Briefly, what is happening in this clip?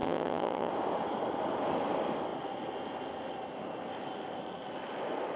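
Steady rush of wind and propeller noise picked up by a camera on board a twin-motor foam RC plane in flight, its two Lumenier 2206 2350 kV brushless motors driving 6x4 propellers.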